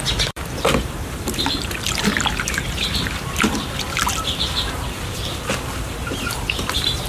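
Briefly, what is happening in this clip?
Water splashing and dripping as vegetables are rinsed by hand in a steel bowl and lifted out dripping, in a run of short irregular splashes. A bird or hen calls now and then in the background.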